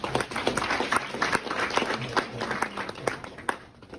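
A small audience applauding, dense hand clapping that dies away near the end.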